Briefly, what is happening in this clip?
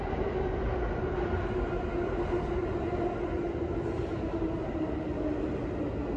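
A New York City subway train running into the station on the express track.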